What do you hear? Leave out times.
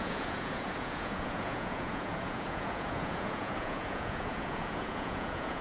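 Waterfall cascade rushing down a rock face: a steady, even roar of falling water.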